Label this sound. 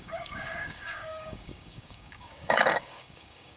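rooster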